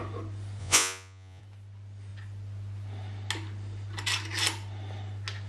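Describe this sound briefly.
Metal parts and tools being handled on a milling machine power feed bracket: scattered clicks, taps and clinks at an uneven pace, over a steady low hum.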